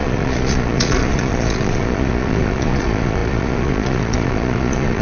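Steady low hum of an indoor room, with a few faint clicks and crinkles from handling food wrappers and plastic drink bottles.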